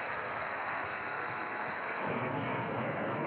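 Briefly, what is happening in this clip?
Water pouring over a low concrete weir.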